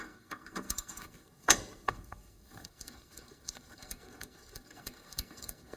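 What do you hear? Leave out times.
Ratchet with a 12 mm socket clicking lightly as the caliper bolts are loosened on a Ram 1500's rear brake caliper, with scattered sharper metal clinks.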